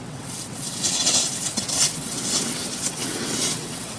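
Irregular rustling of ivy and dry fallen leaves underfoot as someone walks barefoot through a ground-cover bed.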